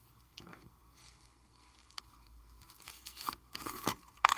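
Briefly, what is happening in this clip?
Small plastic bottles and a container being handled and opened, with light plastic clicks and a cluster of short scratchy, rattling noises as glitter and confetti are shaken out.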